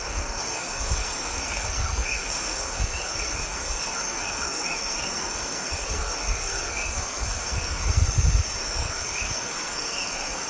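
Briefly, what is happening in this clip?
Insect chorus.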